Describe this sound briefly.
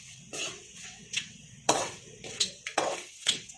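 Curry leaves crackling in hot oil with peanuts and chana dal.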